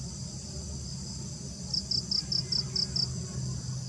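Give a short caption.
Insects chirping.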